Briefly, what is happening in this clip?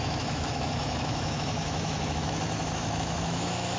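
Pro stock semi truck's diesel engine running hard under load as it pulls a weight-transfer sled, with a high whine that rises slowly in pitch.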